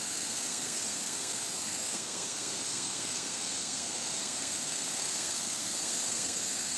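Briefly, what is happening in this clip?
Waterfall plunging into a rock pool: a loud, steady rush of falling water, its tone shifting slightly a few times.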